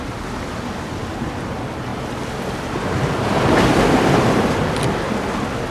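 Sea waves washing on the shore with steady wind noise; one wave surges in and dies away about halfway through.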